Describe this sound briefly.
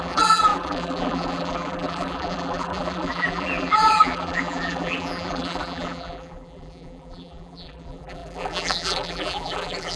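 Flamingos honking: a few loud, widely spaced honks over a steady background.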